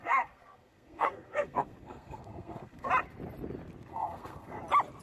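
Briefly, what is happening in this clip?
Several dogs barking in short, scattered barks: a few single barks early on.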